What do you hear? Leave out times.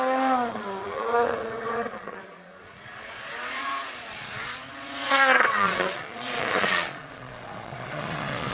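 Snowmobile engines revving, their pitch swinging up and down again and again.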